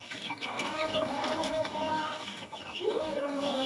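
A flock of chicks peeping constantly, a dense chatter of short, falling chirps. A longer, lower drawn-out call from an adult bird starts about three quarters of the way through.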